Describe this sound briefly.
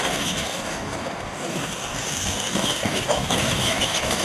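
Radio-controlled monster trucks racing over dirt, their electric motors and gears whining with tyre and gravel noise.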